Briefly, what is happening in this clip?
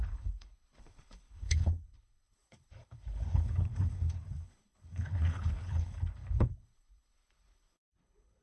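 Wooden under-bed drawers rumbling along their runners in three slides.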